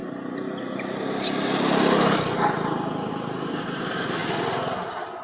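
A motor vehicle passing by: its engine hum and road noise grow to a peak about two seconds in, then fade away.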